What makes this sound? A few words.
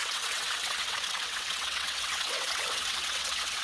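fountain water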